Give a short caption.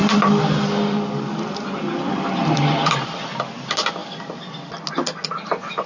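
Scattered light clicks and taps, as of small parts being handled, over a low steady hum.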